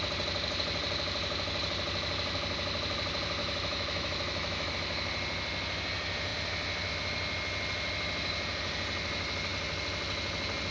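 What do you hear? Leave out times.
HCCI (homogeneous charge compression ignition) engine running steadily on raw biomass-gasifier producer gas: a fast, even pulsing with steady high whining tones over it.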